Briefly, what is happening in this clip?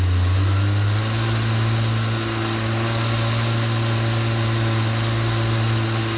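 RC T-28 model plane's motor and propeller heard from on board: a loud, steady drone whose pitch drops and rises several times as the throttle is changed.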